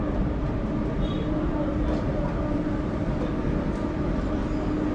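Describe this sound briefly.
Busy street ambience: many people talking.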